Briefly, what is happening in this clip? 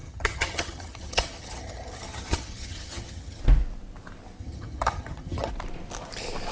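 Plastic wrap and packaging crinkling and tearing as a hobby box of 2015 Bowman Draft baseball cards is unwrapped and its cardboard lid opened. The foil packs inside rustle, with irregular crackles and light clicks.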